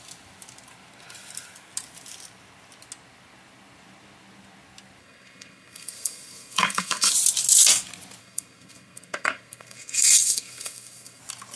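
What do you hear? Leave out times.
A steel tape measure being handled against small wooden shelves.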